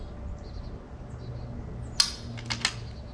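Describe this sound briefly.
Small birds chirping.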